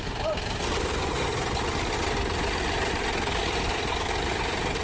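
Diesel tractor engine running steadily at idle close by. It gets louder about a second in and then holds even.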